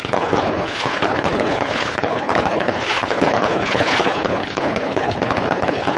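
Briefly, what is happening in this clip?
Aerial fireworks going off in a dense, continuous stream of overlapping bangs and crackles, with no pause between them.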